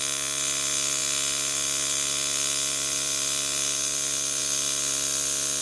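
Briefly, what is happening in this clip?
Small portable electric tire compressor running steadily, pumping air through a hose into an underinflated motorcycle tire.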